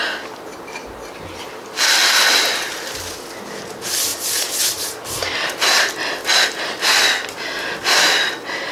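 Breath blown out in puffs to clear loose foil confetti away from a confetti-coated slime ball. There is one long blow about one and a half seconds in, then about ten short puffs.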